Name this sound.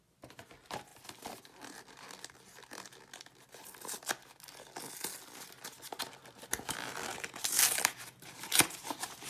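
plastic wrapper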